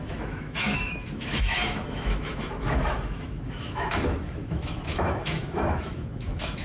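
Metal wire dog crate door rattling and clanking as a dog paws at its slide-bolt latch, in irregular sharp knocks about once a second.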